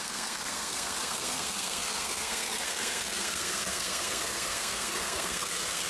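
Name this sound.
running water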